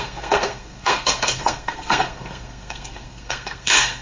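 A moulded plastic packaging tray and a plastic car FM transmitter being handled as the unit and its cable are pulled out. It gives a series of irregular sharp clicks and clacks, the loudest near the end.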